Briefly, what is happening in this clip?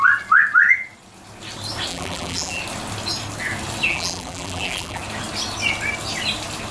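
Caged songbirds chirping and twittering, many short high notes throughout.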